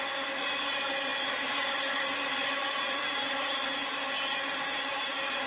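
Coal train hopper wagons rolling past at a steady level: a continuous wheel-on-rail rumble with a steady whining tone over it.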